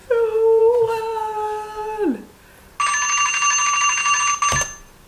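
A woman's drawn-out vocal sound, held for about two seconds and sliding down in pitch at the end. A second later a timer alarm rings for about two seconds to mark the end of the one-minute round, stopping with a click.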